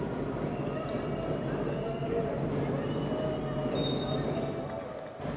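A basketball being dribbled on a hardwood court, with the voices and din of a basketball hall behind it. The noise thins out near the end.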